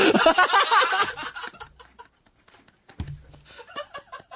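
Laughter: a hearty burst that trails off about one and a half seconds in, then a second, quieter bout of short chuckles near the end.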